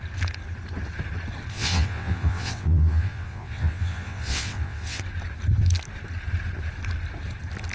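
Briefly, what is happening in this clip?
Choppy waves slapping and splashing against a kayak hull at irregular intervals, with several heavier thumps, over a steady low rumble of wind on the microphone.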